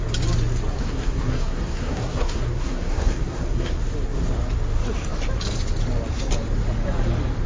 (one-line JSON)
{"title": "Žilina, Slovenská republika - Outside the train station", "date": "2014-12-06 13:30:00", "description": "Recorded with smart phone outside the station, near the road.", "latitude": "49.23", "longitude": "18.75", "altitude": "332", "timezone": "Europe/Bratislava"}